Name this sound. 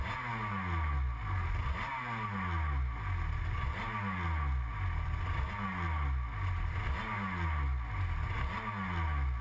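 kart engine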